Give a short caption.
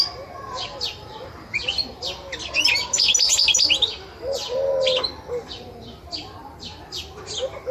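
Small caged songbirds singing.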